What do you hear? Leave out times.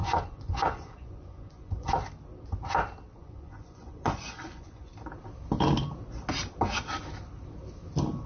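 Kitchen knife slicing a cucumber on a wooden cutting board.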